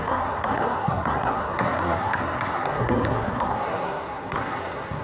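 Table tennis rally: a celluloid ball clicking sharply off paddles and the table about every half second, with a light echo from a large sports hall. The hits stop a little before the end.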